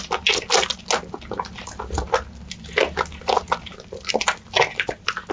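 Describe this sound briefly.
Wet lavender soap bar being lathered: dense, irregular squelching and crackling of soft soap and foam, with a few soft low thumps.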